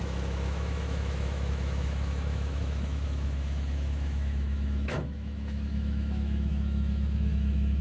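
Nissan Sunny's tuned 1.8-litre 16-valve twin-cam four-cylinder engine idling steadily, with one sharp click about halfway through.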